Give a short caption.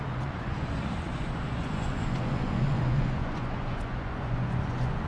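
Steady low machine hum under a broad rush of wind and open-air noise on a cruise ship's outdoor deck while the ship gets under way.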